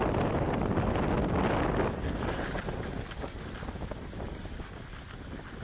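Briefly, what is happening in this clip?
Wind rushing over the microphone of a camera carried by a moving skier.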